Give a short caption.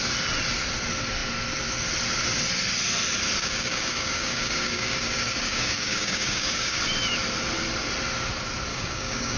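Small home-built quadcopter in flight, its propellers and motors giving a high, airy hiss. The hiss swells louder several times as the drone passes close and fades as it moves away.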